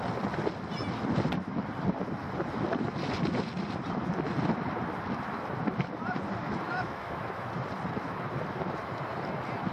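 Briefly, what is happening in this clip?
Many children shouting and calling out over one another during a football drill, with a few short high calls and wind buffeting the microphone.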